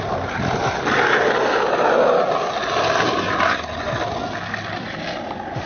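Skateboard wheels rolling on concrete, a steady rumble that swells about a second in and drops away sharply about three and a half seconds in.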